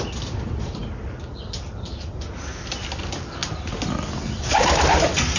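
Domestic pigeons in a loft, cooing softly, with scattered light clicks and scuffs of feet. A short, louder burst of noise comes about four and a half seconds in.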